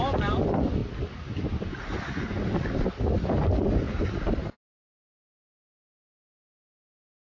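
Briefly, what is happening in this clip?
Wind buffeting a phone microphone in heavy, uneven gusts, over small waves lapping at the shoreline.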